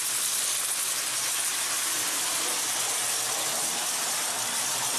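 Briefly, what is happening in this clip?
Prewar Lionel O-gauge tinplate trains, a No. 262 steam locomotive and a No. 254 electric-outline passenger set, running on three-rail tinplate track: a steady whir of the motors and gears with a continuous rattle and clatter of wheels on the rails, over a steady low hum.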